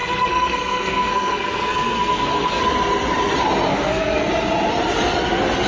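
New York City Subway 7 train running along the platform: steady wheel-on-rail noise under a high, even whine. About three seconds in, the high whine gives way to a lower one that rises slowly.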